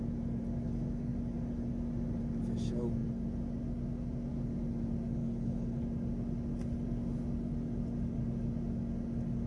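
Steady low hum of a running car heard inside its cabin: one constant droning pitch over a low rumble, with a faint tick about two and a half seconds in.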